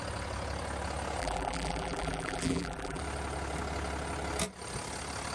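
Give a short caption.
Cummins 6.7-litre inline-six turbo diesel idling steadily.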